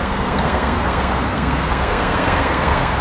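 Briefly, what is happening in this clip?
Road traffic on a city avenue: cars passing one after another, a steady low rumble with several swells as vehicles go by.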